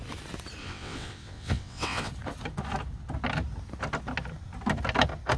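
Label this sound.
coat hanger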